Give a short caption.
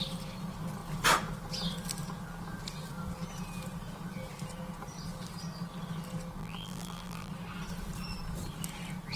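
Small birds chirping repeatedly in short quick calls over a steady low background rumble.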